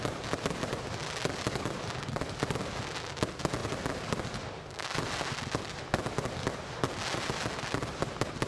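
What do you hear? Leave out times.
Dense fireworks barrage: shots launching and bursting in an unbroken stream of bangs and cracks.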